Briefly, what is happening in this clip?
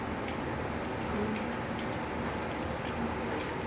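Light, irregular plastic clicks and taps from toy tools of a Black & Decker children's workbench being handled, over a steady background hiss.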